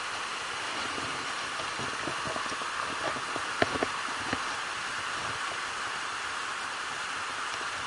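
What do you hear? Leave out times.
Fast river water running over rapids and a small weir: a steady rushing hiss throughout.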